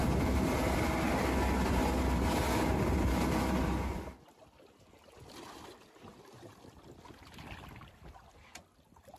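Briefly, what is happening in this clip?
Evinrude 90 outboard motor driving the boat at speed, its steady drone mixed with rushing wake water and wind buffeting the microphone.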